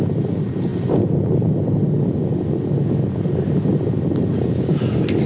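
Steady low rushing noise of wind buffeting an outdoor camera's microphone, unbroken throughout.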